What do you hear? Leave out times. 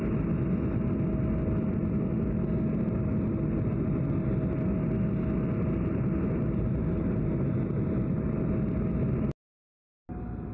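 Jet airliner cabin noise in flight.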